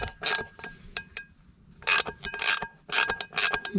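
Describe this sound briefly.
Cooking pot and its handle being worked on in a repair: a string of sharp clicks and light metallic clinks, some with a brief ring.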